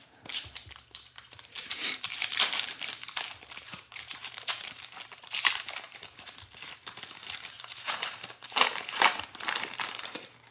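Foil wrapper of a Panini Mosaic basketball card pack being torn open and crinkled by hand: a run of crackling rustles with a few louder flurries, dying away near the end.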